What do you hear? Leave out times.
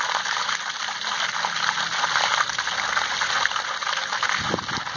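Swimming-pool water pouring from the open end of a white PVC discharge pipe and splashing steadily onto a flooded concrete pad as the pool is pumped out.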